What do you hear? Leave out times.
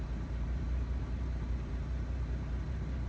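A semi truck's diesel engine running with a steady low drone.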